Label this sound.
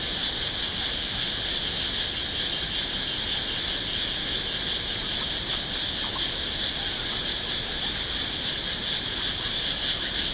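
insects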